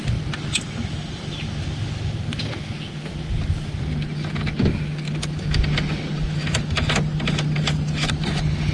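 Light clicks and small metal taps of hands and a spanner at a car battery's positive terminal, fitting a wiring harness's lead onto it, with a steady low hum throughout. The clicks grow more frequent about halfway through.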